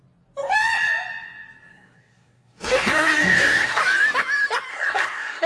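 A man laughing hysterically in high-pitched shrieks: one long shrill shriek that fades out, then from about three seconds in a loud, continuous fit of laughter broken by short rising squeals.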